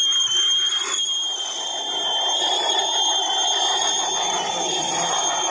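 Small electric motors and drivetrains of 1:10 scale RC crawler trucks whirring as they drive. A steady high-pitched whine runs throughout, and the whirring grows a little louder about halfway through.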